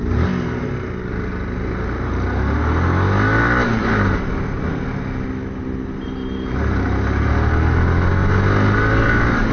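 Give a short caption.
Wind and engine noise on a moving motorcycle.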